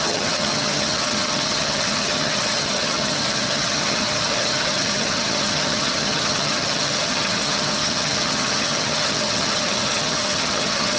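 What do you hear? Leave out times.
Matsuura H.Plus-630 horizontal machining centre running a spindle-mounted Komet KomTronic head as its tool works inside the bore of a chucked workpiece: a steady machine whir with fixed hums.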